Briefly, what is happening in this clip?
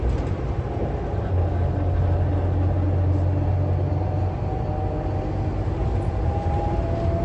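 Scania K320UA articulated city bus heard from inside the passenger cabin while driving: a steady low diesel engine drone with driveline whine and road noise.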